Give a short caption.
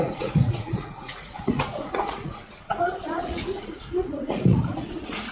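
Bible pages being leafed through: a run of soft, irregular paper rustles and flicks, with faint voices murmuring.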